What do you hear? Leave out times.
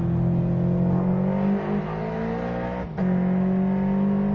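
Edelbrock-supercharged Scion FR-S's 2.0-litre flat-four engine under acceleration, heard from inside the cabin.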